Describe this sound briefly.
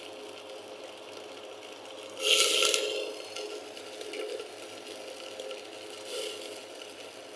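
Chopped garlic sizzling in hot oil in a clay pot.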